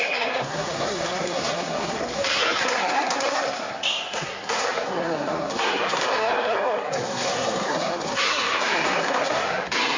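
Skateboard wheels rolling on a concrete floor, with the thuds of the board popping and landing during flatground tricks.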